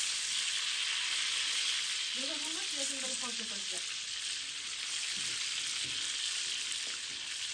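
Food frying with a steady sizzle.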